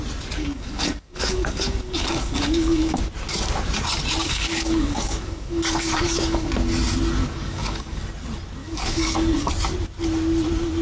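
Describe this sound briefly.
Scratchy strokes of a flat glue brush over paper, and paper being handled and rustled, coming in irregular bursts. A faint low wavering hum runs underneath.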